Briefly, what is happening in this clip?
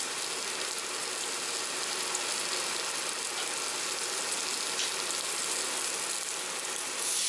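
Pork roast searing in very hot oil in a cast-iron skillet.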